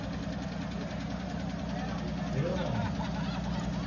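Chevrolet Omega's 4.1-litre straight-six with compound turbochargers, idling steadily.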